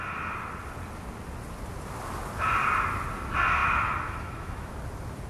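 A crow cawing in pairs, two caws about every three seconds, over a steady background hiss.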